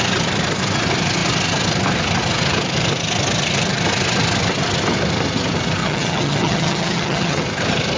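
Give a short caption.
A freight train's hopper wagons rolling past at close range: a loud, steady rumble and clatter of steel wheels on the rails.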